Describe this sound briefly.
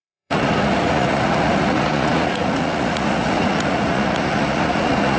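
Boeing 787 jet engines at taxi power: a steady rushing noise with a faint steady hum.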